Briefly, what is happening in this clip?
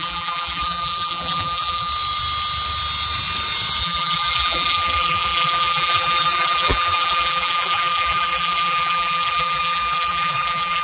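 Small motor of a miniature model tractor running steadily with a high whine as it drives a homemade fodder cutter through its driveshaft.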